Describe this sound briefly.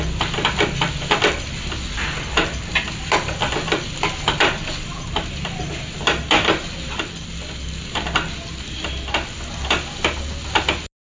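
Steel spoon scraping and tapping against a nonstick kadhai as mashed sweet potato is stirred and roasted in ghee, in quick, uneven clicks, with a faint sizzle underneath.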